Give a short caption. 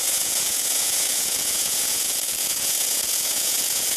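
A 'Power Point' spark-jet firework spraying sparks with a dense crackling hiss.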